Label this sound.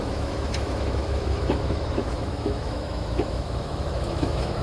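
dump truck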